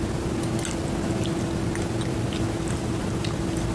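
A metal fork and spoon stirring noodle soup in a ceramic bowl: soft wet squishing with scattered light clinks at irregular moments, over a steady low hum.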